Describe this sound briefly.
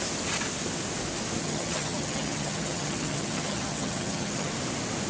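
Steady rushing noise of blizzard wind, with a few faint clicks.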